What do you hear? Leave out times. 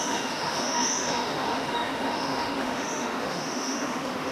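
Small birds chirping rapidly and repeatedly over a quiet, steady low hum.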